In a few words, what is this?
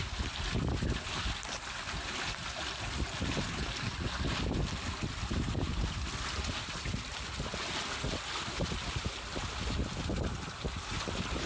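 wind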